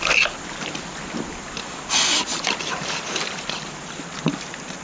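Fillet knife cutting a northern pike on a wooden board: scattered small scrapes and knocks, with a short rasping cut about two seconds in. Wind on the microphone and water lapping underneath.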